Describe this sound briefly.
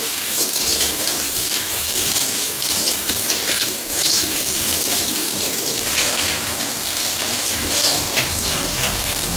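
Shower running: water spraying from a wall-mounted shower head onto a person and the tiled stall.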